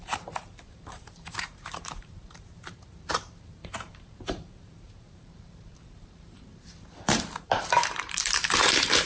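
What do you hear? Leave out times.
Soft clay handled in plastic piping bags and pressed onto slime: irregular crinkling and crackling of the plastic with soft sticky clicks.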